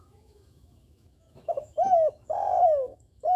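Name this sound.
dove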